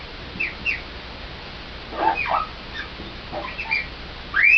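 Marker squeaking on the glass of a lightboard while writing: a scatter of short, high chirp-like squeaks, the loudest near the end.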